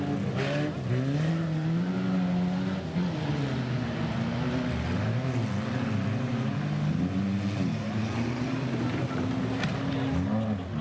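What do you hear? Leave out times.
Engines of several wreck-race cars revving hard, their pitch rising and falling and overlapping as the cars accelerate and lift off.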